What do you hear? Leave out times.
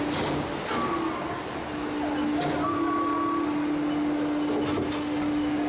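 Plastic injection moulding machine cycling a four-cavity lid mould: a steady machine hum, broken several times by short, sharp hisses and clicks as the mould opens and closes and compressed air blows the lids off the cores.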